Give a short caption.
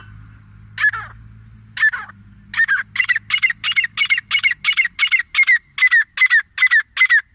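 Grey francolins calling.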